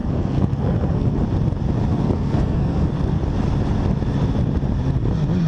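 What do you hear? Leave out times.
Motorcycle engine running at a steady cruise under heavy wind and road noise.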